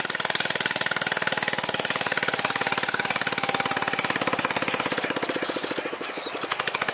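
Small boat's engine running with a rapid, even pulsing, heard from on board; it grows quieter and duller in the last second and a half.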